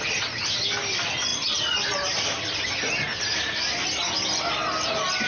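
Many small songbirds chirping at once, a crowded cage of white-eyes: short, high chirps and twitters overlapping without pause.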